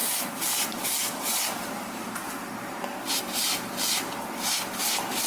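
Stiff brush scrubbing a baking soda and peroxide paste into a cotton shirt's fabric in quick back-and-forth strokes, about two or three a second. The strokes pause for about a second and a half partway through, then start again.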